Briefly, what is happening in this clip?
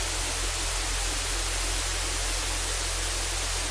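Loud, steady hiss of static-like noise that does not change.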